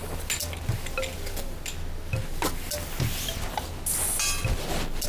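Scattered light clicks and knocks of clothes hangers on a metal rail and the rustle of a down parka being taken down and put on, with a brief burst of fabric swish about three and a half seconds in, over a low steady hum.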